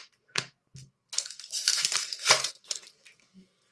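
Hockey trading cards being handled and shuffled on a glass counter: three sharp clicks in the first second, then about a second and a half of rustling and scraping, and a few light ticks near the end.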